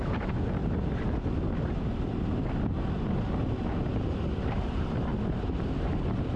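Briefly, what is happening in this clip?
Heavy wind buffeting the microphone of a moving motorcycle, with the motorcycle's engine running steadily underneath.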